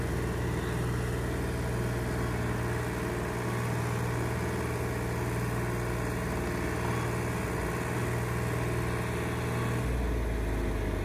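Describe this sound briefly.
International Harvester 553 tractor's diesel engine running at idle.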